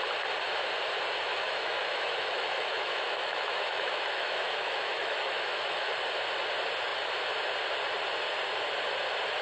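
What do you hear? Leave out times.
Bat detector hissing steadily.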